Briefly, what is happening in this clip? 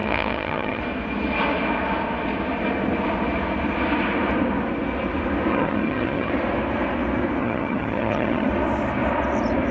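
Boeing 747-200 freighter's four jet engines at takeoff power during climb-out: a steady, loud roar with a high whine that slowly falls in pitch as the aircraft moves away.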